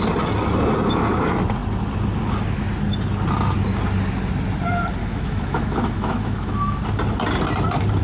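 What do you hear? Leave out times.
The diesel engine of a 2001 Kobelco SK250LC excavator idling steadily.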